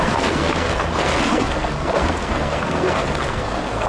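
River water rushing, with uneven splashes coming through every second or so over a steady wash.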